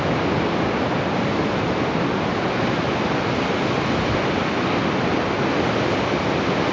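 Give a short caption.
Ocean surf, a steady, even rushing roar with no breaks or separate crashes.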